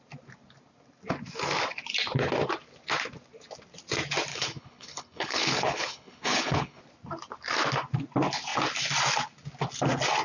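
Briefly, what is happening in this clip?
Cardboard hobby box of Upper Deck Masterpieces hockey cards being torn open by hand and its foil-wrapped packs pulled out and stacked: irregular crinkling, tearing and rustling of cardboard and wrappers.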